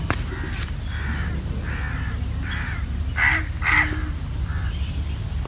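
Crow cawing repeatedly, a string of short harsh calls about two a second, the two loudest just past the middle.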